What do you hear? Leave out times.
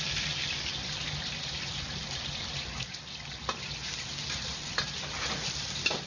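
An egg frying in hot oil in a wok: a steady sizzle that eases off a little as it goes.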